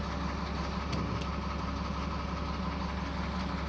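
Steady low mechanical hum with a constant drone at a gas station fuel pump, unchanging throughout.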